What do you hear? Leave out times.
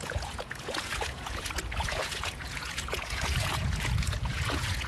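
A dog wading and splashing through shallow salt water, with quick small splashes and sloshing throughout and a couple of low thumps.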